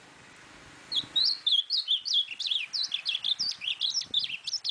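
Male ultramarine grosbeak (azulão) singing in its cage. It gives a fast, varied phrase of whistled notes that starts about a second in and runs for about four seconds.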